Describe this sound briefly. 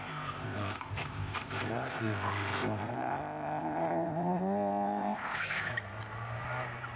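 Rally cars driven hard on a tarmac special stage, one after another. First a Subaru Impreza's engine climbs through the gears with two upshifts.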